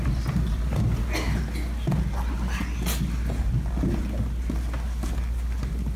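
Footsteps and shuffling of several people walking about the floor, with irregular knocks and thuds, over a steady low hum.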